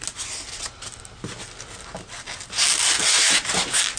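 EPP foam block rubbing against the EPP foam wing as it is worked into the cut-out by hand: light scattered rustling at first, then a loud, harsh rubbing with a few surges from a little past halfway.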